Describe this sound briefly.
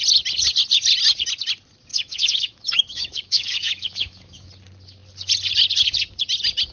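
A flock of Eurasian tree sparrows chirping.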